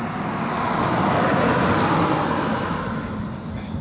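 A vehicle passing along the street, its engine and tyre noise swelling to a peak about two seconds in and then fading away.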